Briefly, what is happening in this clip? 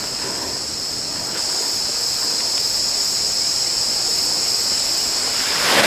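Insects chirring: a steady, high-pitched, continuous trill, faint.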